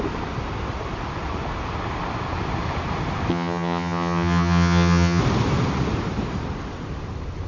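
Ocean waves washing, a steady rush of water that swells to its loudest about four and a half seconds in and then eases off.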